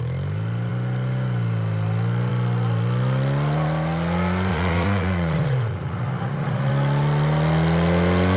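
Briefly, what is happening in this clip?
Honda 250 motorcycle engine heard from a microphone on the bike, pulling away hard.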